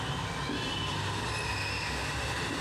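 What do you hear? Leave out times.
Marker pen writing on a whiteboard.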